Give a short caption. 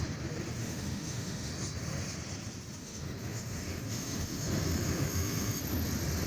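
Train of covered hopper cars rolling past, steel wheels clattering over the rail joints, with a steady high-pitched squeal from the wheels.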